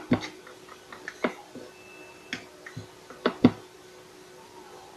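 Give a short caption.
Wooden rolling pin knocking and clicking against a wooden rolling board as paratha dough is rolled out: faint, irregular light knocks, some in quick pairs.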